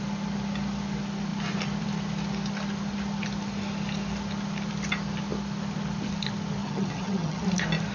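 Fingers mixing rice with fried chicken gizzard and purple cabbage on a plate, giving scattered soft, wet squishes and clicks over a steady low hum.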